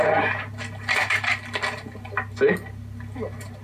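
Light clatter and knocks of objects being handled, a quick cluster of them about a second in, over a steady low hum.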